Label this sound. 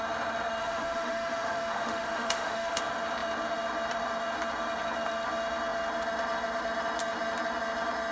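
hydraulic press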